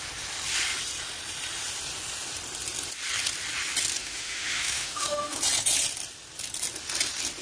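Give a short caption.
Hand spray bottle misting water over plant leaves.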